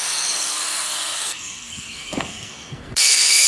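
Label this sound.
power sander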